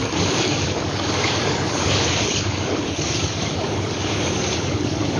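A motorboat running across choppy water: wind on the microphone and rushing water over the steady low drone of the boat's engine.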